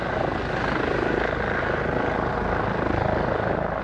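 Boeing 777-300ER on final approach, its GE90 jet engines running at approach power: a steady, even jet noise with no breaks.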